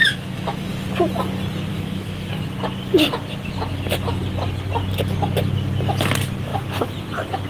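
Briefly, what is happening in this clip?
Chickens clucking in short, scattered calls, a few of them louder and sharper, over a steady low hum.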